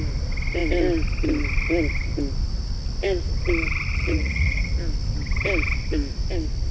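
Frogs calling in a farm ambience recording: short low croaks several times a second, with buzzy trills higher up every second or so, over a steady high hum and a lot of low bass rumble.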